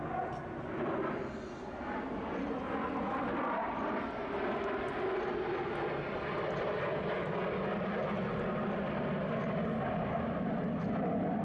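Formation of US Air Force Thunderbirds F-16 fighter jets flying past, a loud, steady jet roar that builds slightly, its pitch sliding down in the first half.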